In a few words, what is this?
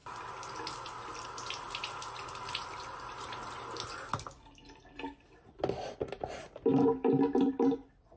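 water tap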